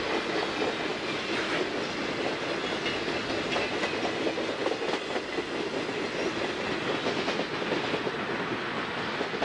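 Amtrak Superliner passenger cars rolling past at speed: a steady rush of steel wheels on rail, broken by many quick clicks and clacks from the wheels.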